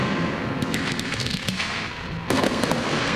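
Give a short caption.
Aerial firework shells bursting overhead, loud, with dense crackling after each burst. There are three main bursts.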